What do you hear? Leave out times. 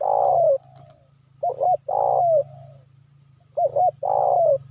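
Spotted dove (tekukur) cooing.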